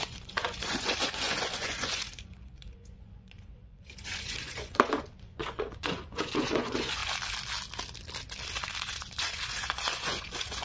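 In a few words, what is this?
packaging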